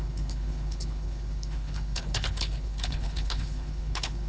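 Typing on a computer keyboard: a run of irregular keystrokes, busiest in the middle.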